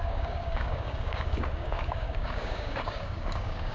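Footsteps on a stone-paved walkway, as small scattered clicks over a low, steady rumble.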